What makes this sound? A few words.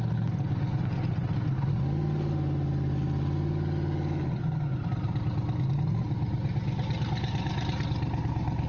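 truck engine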